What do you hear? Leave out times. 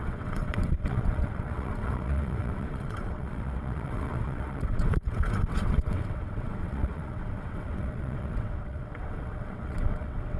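Wind rushing over the microphone and the rumble and rattle of a mountain bike riding fast over a rough dirt track, with sharp knocks from bumps.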